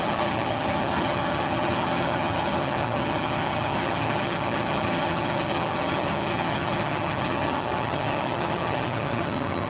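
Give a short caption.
Farm tractor diesel engine running steadily while its tipper trailer unloads silage.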